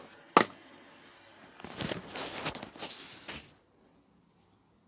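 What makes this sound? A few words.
blowtorch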